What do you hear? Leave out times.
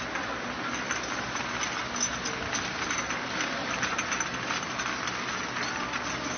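Rotary bottle-feeding turntable running, its crowd of amber bottles jostling against each other and the stainless-steel guide rails in a steady, dense clinking rattle over the machine's running noise.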